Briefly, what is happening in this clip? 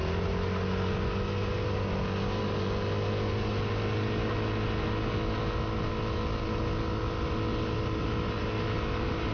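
Single-cylinder four-stroke dirt bike engine running under way, close to the camera. Its pitch rises and falls several times as the throttle opens and closes, over a steady rush of noise.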